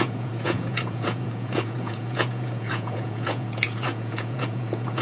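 A person biting and chewing a slice of raw vegetable close to the microphone: a run of small sharp clicks, about three a second, over a steady low hum.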